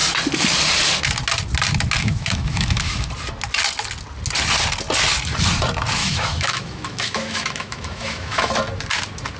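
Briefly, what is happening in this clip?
Hands scrubbing a snakehead fish with salt in an aluminium bowl.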